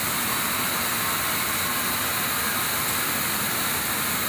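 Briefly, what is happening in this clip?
Steady outdoor hiss of industrial background noise.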